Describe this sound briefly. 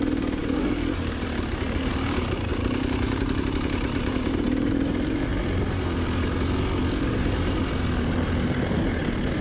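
Off-road motorcycle engine running on a trail ride.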